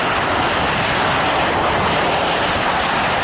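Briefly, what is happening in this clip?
Boeing 737-800 jet engines.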